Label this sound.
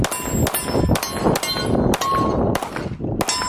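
gunshots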